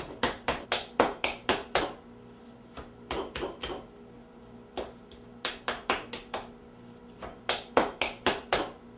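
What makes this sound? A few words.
water tap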